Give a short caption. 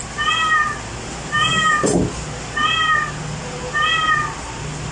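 A cat meowing over and over.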